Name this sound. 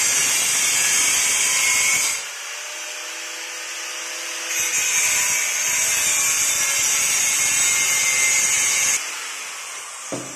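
angle grinder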